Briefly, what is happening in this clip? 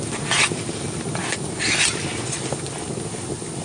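Knife cutting through a raw potato held in the hand, with chunks dropping into a stainless steel camp pot: a few sharp, irregular clicks and knocks.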